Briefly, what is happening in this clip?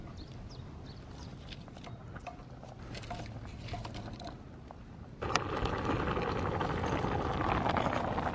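Dry sticks snapping with a few sharp cracks and light wooden clatter as they are broken and fed into a samovar's firebox.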